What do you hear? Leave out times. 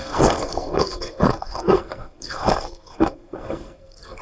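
Close-up crunching of hard sweetened ice being bitten and chewed.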